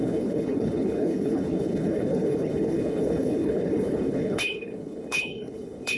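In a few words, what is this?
hammer on anvil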